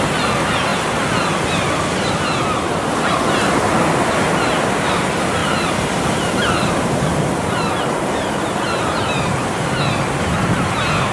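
A flock of birds calling together: a constant scatter of short, falling calls over a steady low rush.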